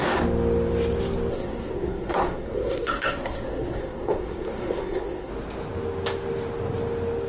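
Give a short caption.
Hands-on bonsai planting work.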